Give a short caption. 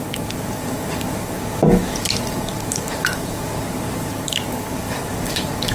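Chicken and mushroom stew being spooned into a ceramic bowl with a silicone spoon: soft wet squishes and drips.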